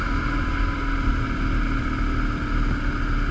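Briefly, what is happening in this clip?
BMW R1150GS Adventure's air-cooled boxer twin engine running at low revs on a gravel track, its pitch rising and falling a few times with the throttle over a steady low rumble.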